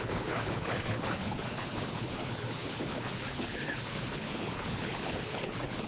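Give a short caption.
Steam locomotive with a chime whistle sounding several notes at once.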